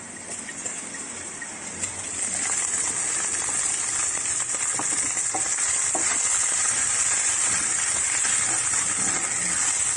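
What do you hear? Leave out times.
Chopped Cypriot wine sausage pieces sizzling in a stainless steel frying pan, stirred with a wooden spatula that clicks and scrapes against the pan.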